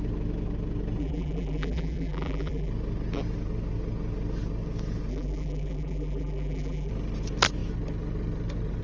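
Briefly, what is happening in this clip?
Ford Endeavour SUV crawling over a rough, rutted dirt track, heard from inside the cabin: a steady low engine and road drone. Occasional sharp knocks come as it goes over the ruts.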